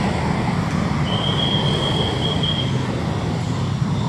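Steady road traffic noise from a busy city street, a dense low rumble of passing cars, with a thin high-pitched tone held for about two seconds in the middle.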